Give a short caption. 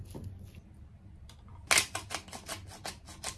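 Wooden spatula stirring mashed squash in a glass bowl with soft scrapes.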